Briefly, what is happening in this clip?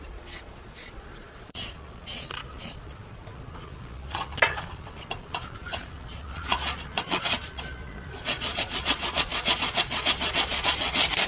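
A peeled potato being grated on a plastic hand grater.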